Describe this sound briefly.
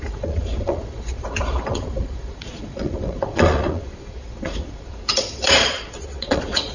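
Light metallic clicks and ticks of a hand tool turning bolts on a milling machine's spindle-lock housing.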